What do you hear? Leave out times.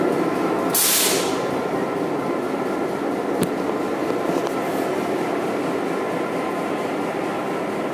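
An EMD GP7 diesel locomotive, with its 16-cylinder 567 two-stroke engine, idling at a standstill with a steady rumble and hum.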